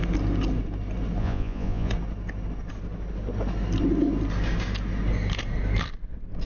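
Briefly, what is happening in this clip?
Close-miked eating sounds: sucking, chewing and lip smacks as meat is drawn out of braised snail shells, with many small wet clicks, over a steady low hum.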